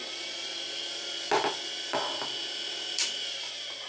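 Washing-machine motor spinning its shaft as a makeshift lathe, a steady whine over a low hum, with the tail of a file stroke on the shaft at the very start. Four sharp clicks come between about one and a half and three seconds in, and the motor begins winding down near the end.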